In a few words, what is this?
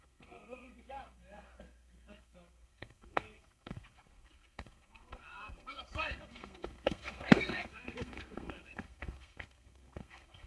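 football kick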